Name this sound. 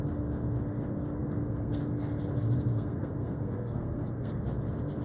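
paper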